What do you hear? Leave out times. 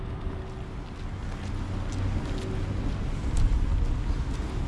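Wind buffeting the microphone outdoors.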